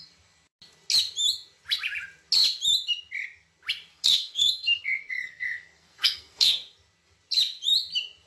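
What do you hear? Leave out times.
Oriental magpie-robin singing loudly.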